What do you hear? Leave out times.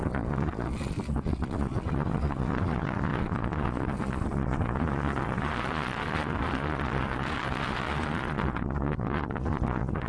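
Steady, loud wind rumbling on the microphone aboard a small boat on choppy sea, over the rush of the water.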